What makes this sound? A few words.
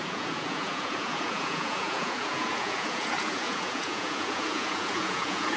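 ambient noise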